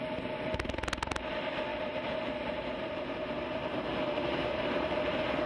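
Gas burner firing a pottery kiln, burning steadily: an even rush of flame noise with a steady tone running through it. There is a short run of clicks about half a second in, and it grows slightly louder in the last couple of seconds.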